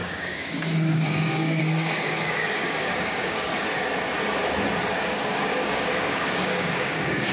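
A steady mechanical whirring noise, like a motor running, with a louder low hum about half a second in. It drops away at the end.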